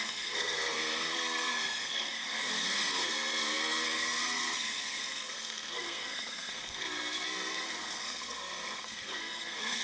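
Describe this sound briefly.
1955 Maico two-stroke single-cylinder motocross bike racing, its engine revving up and dropping again over and over as it is ridden hard through the gears, heard from on board with wind rush over the microphone.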